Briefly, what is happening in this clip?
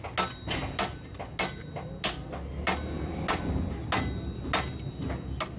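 Hammer blows driving a gear onto the shaft of a Hino truck gearbox during assembly: metal-on-metal strikes with a short ringing after each.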